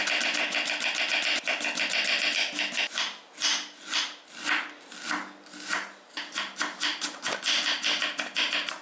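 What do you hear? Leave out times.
Wooden spatula stirring and scraping fried cashews and nuts in a kadai, a few sparse clicks over a faint sizzle.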